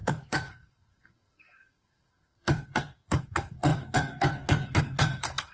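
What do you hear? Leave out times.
Hammer striking a steel punch held against the cut outer steel ring of a locking wheel nut to open it up: two pairs of blows.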